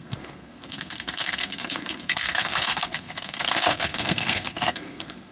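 Foil wrapper of an Upper Deck Extended Series hockey card pack being crinkled and torn open by hand. It is a dense run of crackling that starts about a second in and stops shortly before the end.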